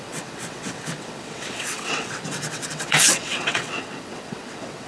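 Staedtler graphite pencil scratching on drawing paper in a run of short, light strokes, with one sharper, louder stroke about three seconds in.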